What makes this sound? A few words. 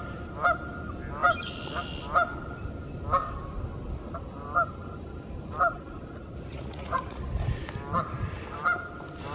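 goose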